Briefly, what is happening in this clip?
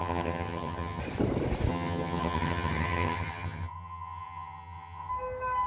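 Indian Railways passenger train passing at speed close to the platform.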